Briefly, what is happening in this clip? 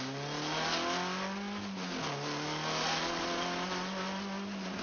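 BMW 318 iS rally car's four-cylinder engine heard from inside the cabin, pulling hard through the gears with the revs climbing and dropping at each gear change.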